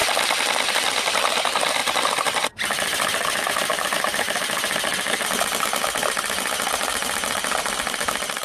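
Pair of battery-powered electric gel blasters firing fully automatic at once, a dense rapid rattle of shots. It breaks off for a split second about three seconds in, then carries on.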